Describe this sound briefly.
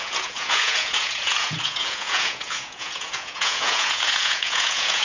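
Barbet puppies chewing and tugging at a plastic muffin package: a dense, continuous crinkling and crackling of thin plastic.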